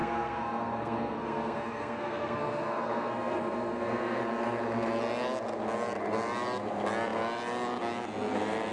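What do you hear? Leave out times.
Vintage racing snowmobiles' two-stroke engines running hard together while racing, their pitch rising and falling.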